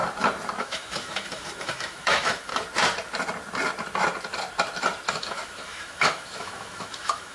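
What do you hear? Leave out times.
The plastic wheel cover of a Chevrolet Lumina being fitted by hand, its plastic retaining lug caps clicking and knocking as each is put on and tightened: scattered sharp clicks, some in quick clusters. A faint steady high tone runs underneath.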